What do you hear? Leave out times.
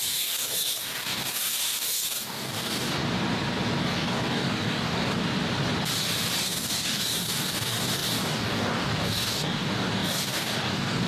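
Silicone compression-molding press opening, with loud, steady hissing machine noise.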